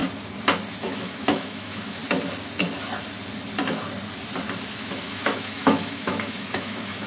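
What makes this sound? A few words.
stir-frying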